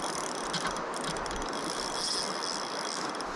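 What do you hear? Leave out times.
Spinning reel being cranked to play a hooked fish, its gears and pawl ticking steadily, over the steady rush of river current.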